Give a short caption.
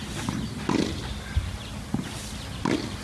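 Tennis ball struck by rackets in a back-and-forth rally.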